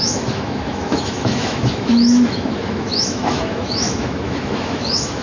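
A bird calling repeatedly, a short upward-sweeping chirp about once a second. A brief low steady hum sounds about one and a half seconds in.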